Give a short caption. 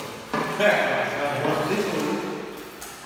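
Indistinct background voices, too unclear to make out words.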